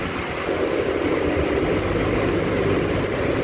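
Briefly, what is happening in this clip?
Steady mechanical rumble of a running engine.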